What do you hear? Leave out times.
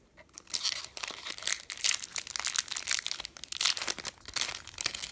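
Foil wrapper of a Yu-Gi-Oh! booster pack crinkling and tearing as it is opened by hand.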